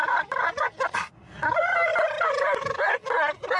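Dog howling and yowling excitedly in long, wavering cries that bend up and down in pitch, with a short break about a second in.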